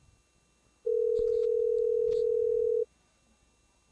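Telephone ringback tone of an outgoing call ringing at the far end: one steady two-second ring about a second in, the line not yet answered.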